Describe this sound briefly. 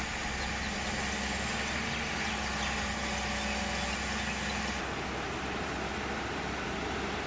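JCB 215 LC tracked excavator's diesel engine running steadily as the machine drives down off a low-bed trailer.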